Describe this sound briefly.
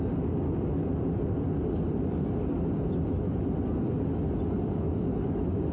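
Steady cabin noise of an Airbus A320 in flight, heard from inside the cabin: a low, even rumble of its CFM56 engines and airflow.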